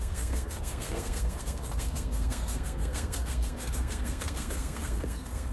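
A bag of refractory cement being shaken out over a dry mix in a wheelbarrow: soft, irregular rustling of the bag as the powder sifts out.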